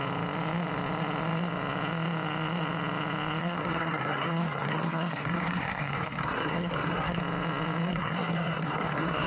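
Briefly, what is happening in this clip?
Thunder Tiger TS4n nitro RC car's small glow engine idling close by, a steady buzzing note that wavers slightly in pitch.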